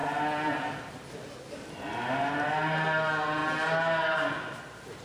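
A heifer mooing twice: a short call at the start, then a longer, louder one from about one and a half seconds in.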